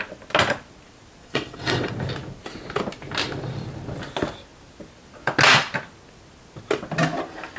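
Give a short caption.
Hard plastic tank parts of a VAX 121 carpet-washing vacuum cleaner being handled and fitted together, with the machine not running: scattered clicks and knocks.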